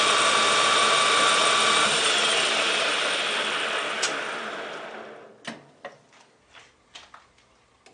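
Metal lathe turning a part with a cutting tool: a steady machine noise with steady tones that stop about two seconds in as the cut ends. The lathe then runs down and falls quiet by about five seconds in, followed by several light clicks and knocks of metal parts being handled.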